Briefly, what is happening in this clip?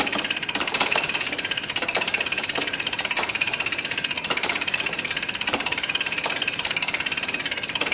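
Bicycle rear wheel spinning, its freewheel hub pawls ticking in a rapid, steady run of fine clicks.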